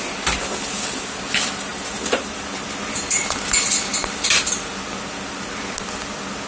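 A blue-crowned conure's beak and feet clicking and tapping on its metal cage top, in scattered light clicks. A cluster comes between about three and four and a half seconds in, and one sharp click about five and a half seconds in.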